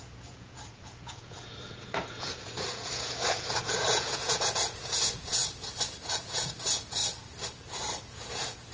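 Paper towel rubbing over freshly painted wood, wiping off a watered-down brown paint wash in quick repeated strokes, about two a second. A single light tap comes a couple of seconds before the wiping starts.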